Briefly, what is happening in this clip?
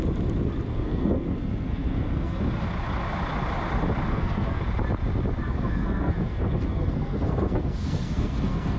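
Engine of a truck-mounted crane running steadily while it hoists and lowers a net bag of herring, with wind buffeting the microphone.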